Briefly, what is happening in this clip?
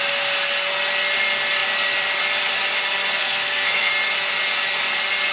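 Vacuum suction running through a small cyclone dust separator: a steady rush of air through the hose.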